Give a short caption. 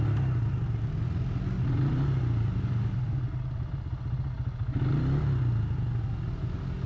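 ATV engine running on a dirt trail.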